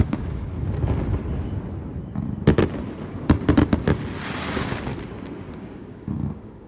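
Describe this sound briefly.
Aerial firework shells bursting overhead.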